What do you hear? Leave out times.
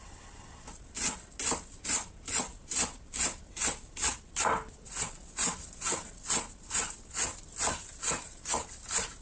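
Kitchen knife chopping green onions on a wooden cutting board.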